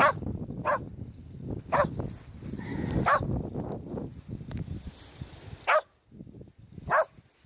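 Shetland sheepdog barking six times at uneven intervals, short sharp barks. Wind rumbles on the microphone through the first half.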